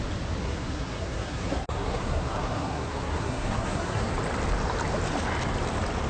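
Steady rush of flowing creek water, with wind buffeting the microphone.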